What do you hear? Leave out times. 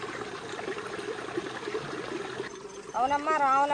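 A woman talking in Telugu.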